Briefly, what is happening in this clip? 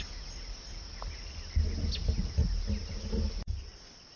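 Steady high-pitched chirring of insects in summer grass.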